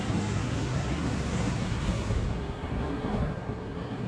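Ocean surf breaking and washing over rocks, a steady rushing roar, with wind noise on the microphone. The high hiss drops away a little past halfway.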